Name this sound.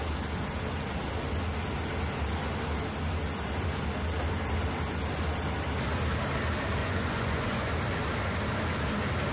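jet engine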